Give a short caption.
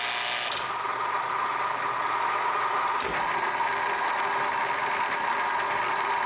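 Kingsbury 23 tapping unit running through its cycle.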